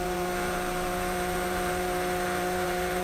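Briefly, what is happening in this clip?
Peripage A40 thermal printer printing, its paper-feed motor giving a steady whine.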